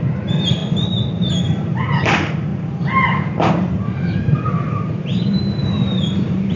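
House sparrows chirping in short arched notes, with two sharp clicks about a second apart in the first half. From about five seconds in come longer, steady whistled bird notes, repeated, over a steady low background hum.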